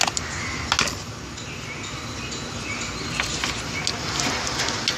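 A few short, sharp clicks from a timing locking pin and engine parts being handled and fitted into the engine block, the loudest a quick double click about a second in, over steady background noise.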